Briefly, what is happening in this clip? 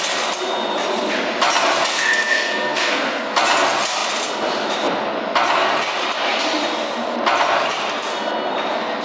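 Steel strip straightening and cutting line running.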